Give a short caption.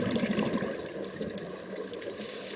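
Scuba diver breathing through a regulator underwater: a short hiss on each inhale.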